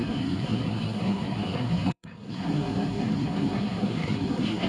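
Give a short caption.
Steady low cabin drone of an Airbus A380-800 in cruise at about 39,000 ft: engine and airflow noise heard inside the cabin.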